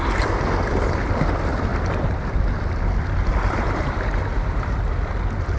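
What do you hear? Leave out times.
Sea surf washing against a rocky shoreline, a steady rush of small waves breaking on the rocks.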